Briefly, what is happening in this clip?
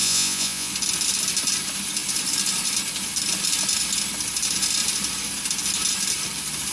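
Rotary spin feeder running, with a dense, continuous metallic clicking and rattling of steel pins circulating in the stainless bowl and feeding out along the track.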